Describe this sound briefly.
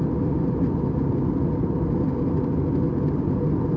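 Steady in-flight cabin noise of an Airbus A320-200, a constant roar of engines and airflow with a faint steady hum, heard from a window seat.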